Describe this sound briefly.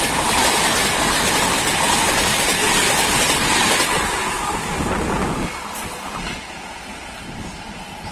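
Passenger express hauled by a WAP-7 electric locomotive running through a station at about 130 km/h without stopping.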